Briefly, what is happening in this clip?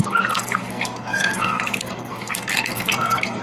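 Silicone whisk stirring whole milk into a butter-and-flour roux in a nonstick skillet: faint wet sloshing with many small dripping clicks, as a white sauce starts to thicken.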